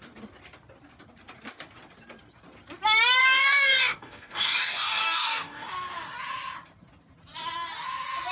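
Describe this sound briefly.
Goats bleating again and again, a dozen or so wavering calls of differing pitch.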